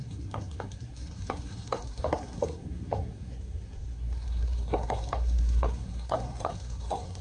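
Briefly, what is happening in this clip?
Irregular light clicking and ticking from a battery-powered robotic toy fish swimming in a plastic tub of water, with a few short stretches of faint water noise.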